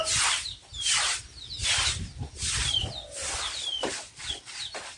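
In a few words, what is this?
rooster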